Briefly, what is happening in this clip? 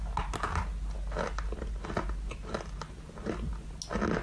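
A person crunching and chewing a mouthful of dry white edible clay.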